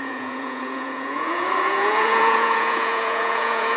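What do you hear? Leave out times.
Homemade handheld vacuum cleaner's electric motor and fan spinning up to a steady whine.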